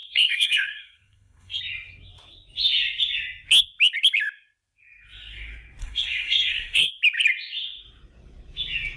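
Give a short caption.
Red-whiskered bulbul singing.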